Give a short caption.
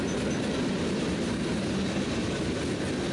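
Freight cars of a passing CSX train rolling by close to the track: a loud, steady rumble of steel wheels on the rails, with a faint high whine.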